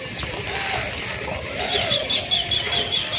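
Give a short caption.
Small birds chirping.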